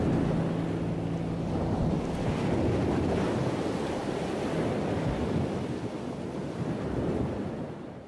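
Rushing sound of surf that swells and falls in slow surges, fading out over the last couple of seconds.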